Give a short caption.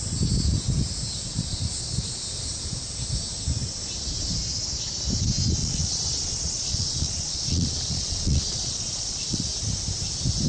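Insects chirring steadily in a high-pitched, continuous drone.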